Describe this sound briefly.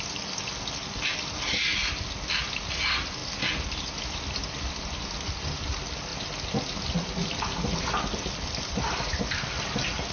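A pot of vegetables at a rolling boil, bubbling and popping.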